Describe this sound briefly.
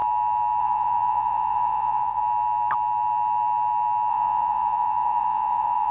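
Emergency Broadcast System attention signal: a steady two-tone alert of 853 Hz and 960 Hz played together, holding unchanged.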